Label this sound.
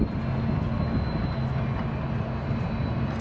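diesel locomotive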